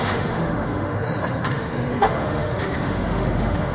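Small metal pedal chain of an industrial sewing table being handled and hooked onto the foot pedal: a few light metallic clicks, the sharpest about two seconds in, over steady background noise.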